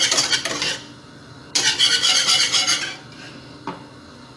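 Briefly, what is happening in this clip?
A wire balloon whisk beating a milky liquid in a coated saucepan, scraping rapidly and rhythmically against the pan in two spells with a short pause between.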